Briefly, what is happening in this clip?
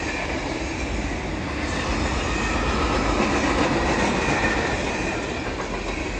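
Canadian Pacific freight cars (container well cars, a covered hopper and a tank car) rolling past, their steel wheels running steadily on the rails.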